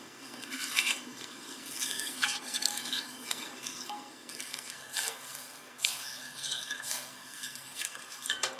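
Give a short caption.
Wooden spoon stirring milk and cream in a stainless steel saucepan while the sugar dissolves over medium heat, with irregular light knocks and scrapes against the pan.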